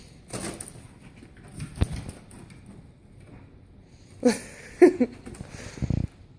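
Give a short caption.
Foil helium balloon bumping and crinkling as a kitten drags it by its string and bats at it, with a kitten's paws scuffling on tile. Scattered knocks and rustles.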